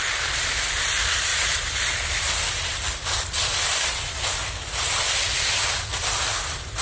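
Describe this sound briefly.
Thin clear plastic groundsheet crinkling and rustling in irregular bursts as it is unfolded and spread out by hand on grass.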